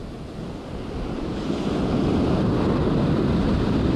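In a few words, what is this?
ocean surf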